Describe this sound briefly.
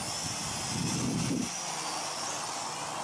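DM009 quadcopter's small electric motors and propellers whining, several pitches weaving up and down together as the throttle changes.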